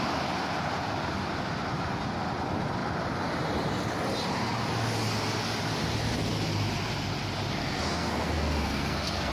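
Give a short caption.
Steady road traffic noise from driving along a busy multi-lane road: tyre and engine rumble of the moving vehicle and the cars around it.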